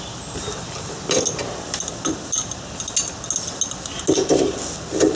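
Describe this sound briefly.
Combination wrench and adjustable wrench clicking and clinking on the bolts of a rear brake caliper as they are tightened: scattered light metal clicks, some in quick runs.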